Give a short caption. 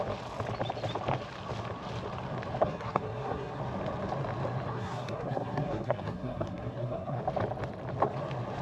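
Bicycle ride on a road: a steady rolling noise with frequent small clicks and rattles.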